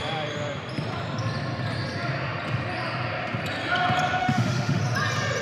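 Indoor basketball game sound: a basketball bouncing on a hardwood court, with the chatter and calls of players and spectators echoing around a large gym.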